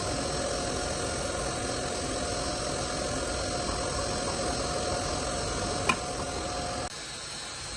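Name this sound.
juicer motor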